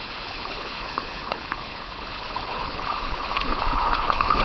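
River water sloshing and splashing against a kayak close to the microphone, with small drips and splashes that grow busier in the second half.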